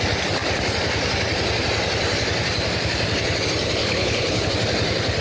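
A small engine running steadily at idle, a fast, even low throb.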